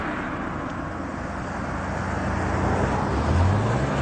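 Outdoor ambience: a steady rushing noise with a low engine hum that rises in pitch about three seconds in.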